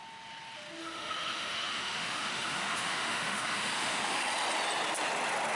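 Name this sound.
train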